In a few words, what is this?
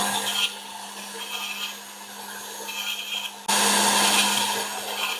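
file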